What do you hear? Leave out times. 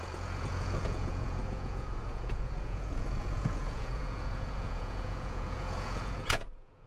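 Case IH Magnum 240 tractor's diesel engine running.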